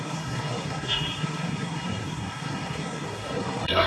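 Street traffic with a bus engine running close by, a steady low rumble under general road noise. A short high tone sounds about a second in.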